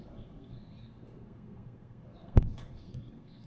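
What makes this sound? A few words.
golf club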